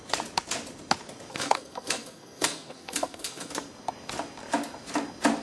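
Typewriter keys being struck one at a time, sharp clacks at an uneven pace of about three a second.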